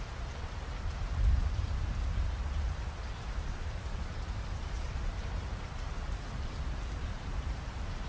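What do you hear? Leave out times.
Thunderstorm: steady rain hissing.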